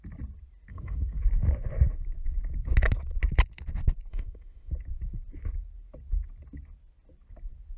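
Water sloshing and splashing around a Hobie Pro Angler fishing kayak, with low wind rumble on the microphone. A few sharp knocks come close together about two and a half to three and a half seconds in.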